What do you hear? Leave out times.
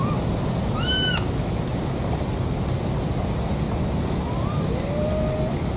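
Baby macaques giving short, clear coo calls for their mother.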